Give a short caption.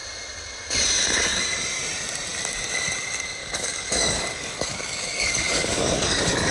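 Aster Hobby 'Lion' live-steam model locomotive running with its carriages on gauge 1 garden track: steam hissing steadily, with the rolling of the train on the rails.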